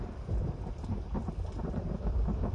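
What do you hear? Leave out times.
Thunderstorm.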